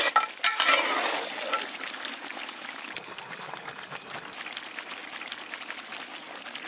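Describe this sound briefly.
Thick mutton curry boiling in a large metal pot while a long metal ladle stirs it. The ladle scrapes and clinks against the pot in several short strokes.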